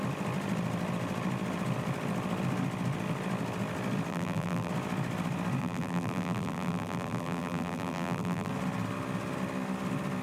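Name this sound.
outboard motor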